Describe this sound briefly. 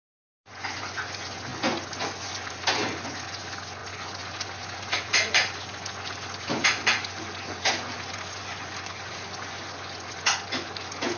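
Pan of chopped vegetables and water boiling hard on a high heat: a steady bubbling hiss with a low steady hum underneath and scattered sharp clicks and taps.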